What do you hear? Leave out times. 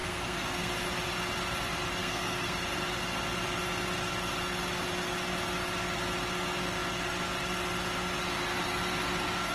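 Steady machinery drone with a constant low hum and a thin fixed whine.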